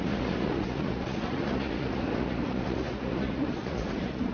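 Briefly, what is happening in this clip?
Berlin U-Bahn F87 train heard from inside the car while running: a steady rumble of wheels and running gear on the track, with scattered clicks.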